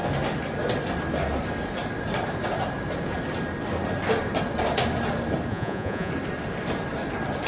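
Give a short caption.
Sharp, irregular clicks of chess pieces being set down and a chess clock being pressed in a fast blitz endgame, over steady hall ambience with a faint constant high whine.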